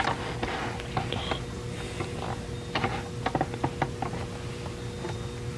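Scattered faint mechanical clicks from a hand handling a 1950s Remington Quiet Riter portable typewriter, with a quick run of about half a dozen clicks around the middle.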